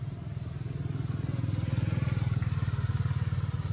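A motor vehicle's engine rumbling, swelling about one and a half seconds in and easing near the end.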